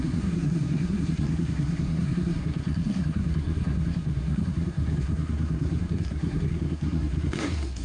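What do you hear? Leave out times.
Royal Enfield Interceptor 650's air-cooled parallel-twin running through a custom Zard end-can exhaust, first at a steady idle.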